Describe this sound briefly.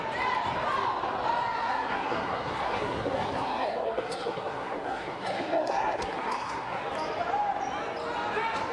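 Basketball bouncing on a hardwood gym floor as a free-throw shooter dribbles before his shot, over the steady chatter of a crowd of spectators in the hall.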